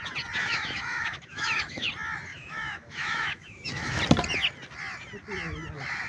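A flock of babblers chattering with harsh, rasping calls in quick succession, with one sharp snap about halfway through as the net trap falls. The calls stop abruptly near the end.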